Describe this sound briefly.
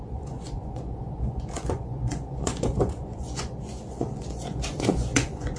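Australian polymer banknotes and plastic binder pockets being handled: soft rustling and crinkling with scattered sharp clicks.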